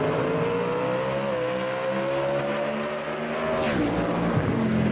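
Drag racing cars at full throttle down the strip. The engine pitch climbs steadily for nearly four seconds. At about four seconds a car rushes past close by and its pitch drops sharply.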